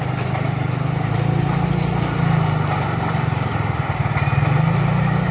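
Steady low drone of a running motor, slightly swelling and easing, over a faint even hiss.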